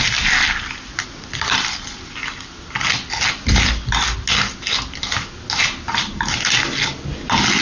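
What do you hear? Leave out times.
Metal spoon stirring cocoa cereal balls coated in melted chocolate in a glass bowl, scraping and clinking against the glass in irregular strokes.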